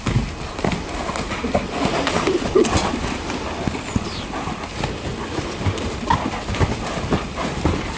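A Quarter Horse's hooves beating on the soft dirt footing of a round pen as it circles on a lunge line: a run of uneven thuds and knocks.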